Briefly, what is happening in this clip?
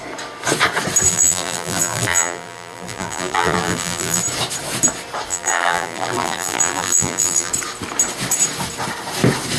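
Beagle panting in irregular bursts while tugging on a rope toy.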